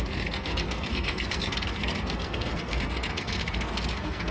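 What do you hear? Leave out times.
Pickup truck engine idling steadily with a low, even hum.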